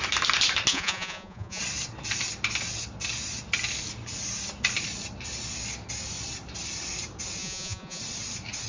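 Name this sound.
spray paint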